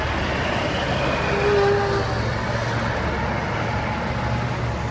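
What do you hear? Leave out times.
Heavy semi trucks and road traffic passing, a steady low diesel engine rumble with tyre and road noise.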